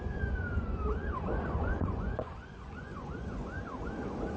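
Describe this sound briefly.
Emergency vehicle siren, first wailing slowly down and back up.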